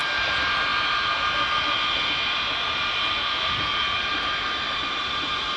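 A B-52 bomber's eight jet engines running at taxi power as the aircraft rolls past: a steady whine of several high tones over a broad rumble.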